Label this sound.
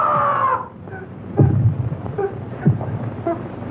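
heartbeat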